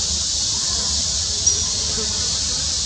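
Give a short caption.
Steady high-pitched drone of a forest insect chorus.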